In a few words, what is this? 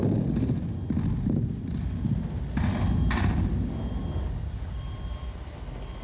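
mining machinery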